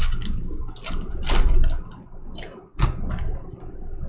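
Foil trading-card pack wrapper being torn open and crinkled by hand: irregular crackling with a few sharp snaps, the sharpest about one and a half seconds in and again about three seconds in.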